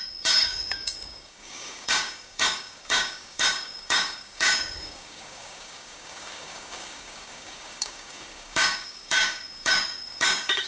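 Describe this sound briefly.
Blacksmith's hand hammer striking a red-hot bar on an anvil, drawing out a taper.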